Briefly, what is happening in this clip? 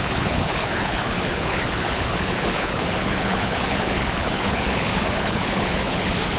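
Indoor water park din: a steady rush of running and splashing water with a low hum under it, and the faint chatter and shouts of a crowd mixed in.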